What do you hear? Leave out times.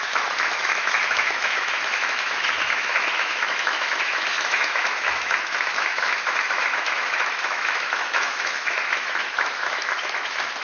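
Applause from a small group of people clapping by hand.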